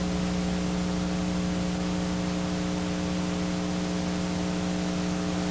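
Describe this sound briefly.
Steady electrical mains hum: a low drone with several higher steady tones above it, over a constant hiss.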